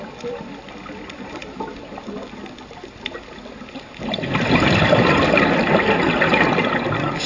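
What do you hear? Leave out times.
Scuba diver breathing underwater through a regulator.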